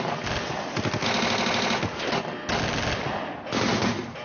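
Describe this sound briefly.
Bursts of automatic gunfire: rapid rattles of shots broken by short pauses.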